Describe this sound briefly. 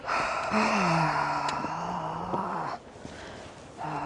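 Heavy, breathy exhalations of a worn-out hiker climbing a steep slope: three long out-breaths.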